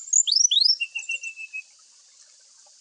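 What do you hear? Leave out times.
Brown-chested jungle flycatcher (sikatan rimba dada coklat) singing in short bursts of high, fast twittering and whistled sliding notes.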